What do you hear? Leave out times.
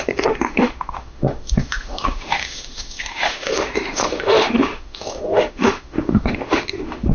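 A person biting into and chewing a Baskin-Robbins injeolmi ice cream macaron, close to the microphone. Many short, sharp, irregular mouth clicks and chewing sounds.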